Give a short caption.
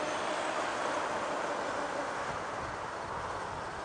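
Road traffic passing on a country road.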